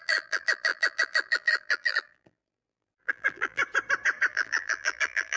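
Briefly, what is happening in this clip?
Chukar partridge calling.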